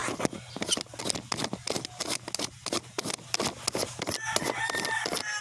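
Close handling noise: rapid, irregular clicks, knocks and rubbing of fingers on the phone and its microphone, over a steady low hum.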